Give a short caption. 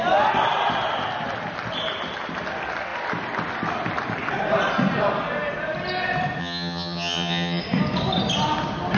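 Floorball play on an indoor court, ringing through a large hall: repeated knocks of sticks and the plastic ball, shoe squeaks on the floor, and players shouting.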